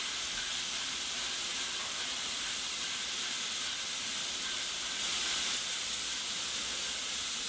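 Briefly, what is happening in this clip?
Steam hissing steadily and loudly from an LNER A4 Pacific steam locomotive, No. 4464, as it moves slowly through a station.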